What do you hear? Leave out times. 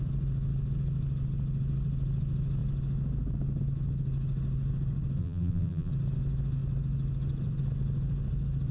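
Tour helicopter in flight, heard from inside the cabin: a steady, unchanging drone with a strong low hum.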